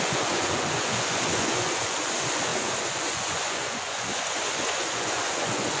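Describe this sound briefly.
Sea surf washing onto the shore.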